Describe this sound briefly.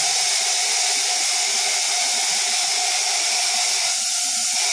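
Steady high-pitched machine whine over a loud hiss, holding level with no change in pitch: industrial machinery running at a CNC router.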